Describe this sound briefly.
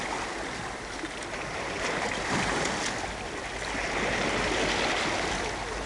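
Small lake waves lapping and splashing on a rocky, pebbly shore.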